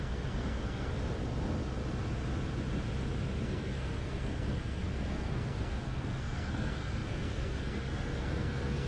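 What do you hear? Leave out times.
Motorcycle engine running at a steady road speed with wind noise, its pitch drifting slightly as speed changes.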